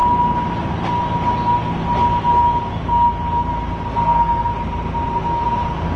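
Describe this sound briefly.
Commuter train running along the track, heard from an open carriage window: a steady rumble of wheels on rail with one high squealing tone held almost throughout.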